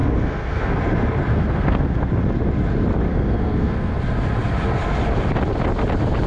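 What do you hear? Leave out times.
Steady, loud wind rushing over the microphone of a camera on a road bike ridden at race speed.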